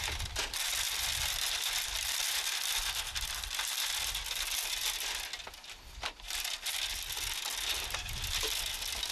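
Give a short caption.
Thin bamboo strips clicking and rustling as they are bent and woven into a conical hat frame, with many small snaps and scrapes, over an uneven low rumble.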